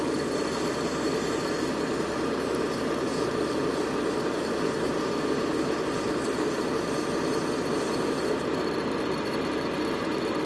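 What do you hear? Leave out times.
A metal lathe runs steadily, turning a tractor starter-motor armature.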